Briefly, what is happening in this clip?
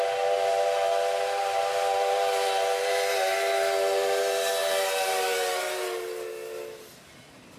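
The chime steam whistle of 1920 ALCO 4-6-2 steam locomotive No. 148 blowing the grade-crossing signal, long, long, short, long, a chord of several tones.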